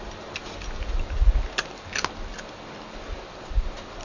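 A cat crunching dry kibble from a small dish: a few sharp, separate crunches, most clearly about a half and two seconds in, over faint low thumps.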